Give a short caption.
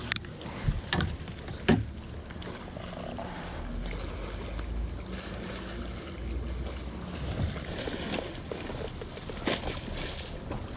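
Kayak being paddled: the paddle splashing and swishing through the water, with scattered knocks and clicks of paddle and gear against the hull.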